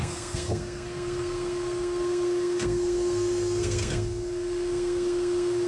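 Steady machine hum with a few sharp clicks and knocks in the first half, from a Tormach PCNC 440 CNC mill during a tool change to an engraving bit.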